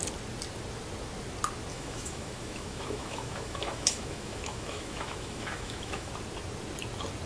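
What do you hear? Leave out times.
A person chewing soft macaroni and cheese with the mouth close to the microphone.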